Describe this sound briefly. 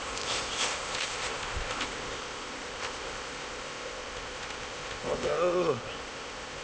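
Asian honey bees (Apis cerana) buzzing faintly around their hive box, with a few light clicks of the lid being handled.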